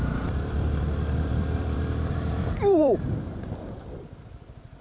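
Yamaha R15 V3's single-cylinder engine running steadily under way, with wind on the helmet mic. About three seconds in comes a loud, short cry falling sharply in pitch as something darts in front of the bike. The engine then drops to a faint, even idle as the bike stops.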